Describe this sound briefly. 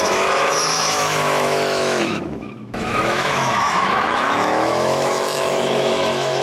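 Pickup truck doing donuts: the engine revs hard and rises and falls over and over while the rear tyres squeal and spin.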